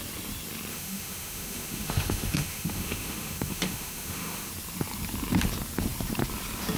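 Domestic cat purring close to the microphone while being stroked, a steady low pulsing rumble. Short sharp clicks and knocks come in from about two seconds in.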